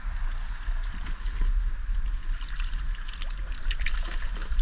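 Shallow river water splashing and trickling around gloved hands working among the stones, with many small scattered ticks and clicks.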